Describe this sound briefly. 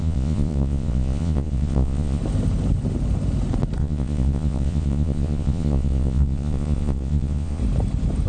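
Motorcycle riding along with its engine running steadily under heavy wind noise on the microphone, with a few faint knocks now and then.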